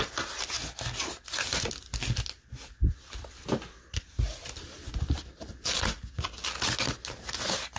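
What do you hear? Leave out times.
Foil Pokémon booster-pack wrappers crinkling and tearing open, with cards being pulled out and handled, in irregular short rustles and sharper tearing strokes.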